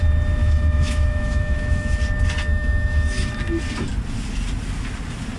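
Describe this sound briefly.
GEC-Alsthom TFS tram running on street track, heard from the driver's cab: a low rumble of wheels on rail with occasional clicks, over a steady whine from the electric traction equipment.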